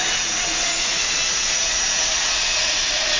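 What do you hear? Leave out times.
Dornier Do 228's twin turboprop engines running as the aircraft passes low over the runway on its landing approach. The engine tone falls slowly in pitch as it goes by, over a steady rushing hiss.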